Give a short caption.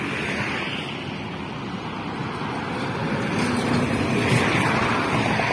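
Highway traffic passing close by.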